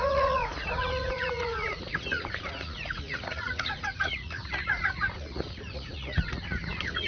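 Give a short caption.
A crowded flock of young chickens feeding at a plastic tray: a constant chatter of short chirps and clucks, over sharp clicks of beaks pecking the tray.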